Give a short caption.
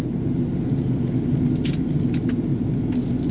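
Steady low roar of a jet airliner in flight, heard from inside the passenger cabin: engine and airflow noise holding even throughout.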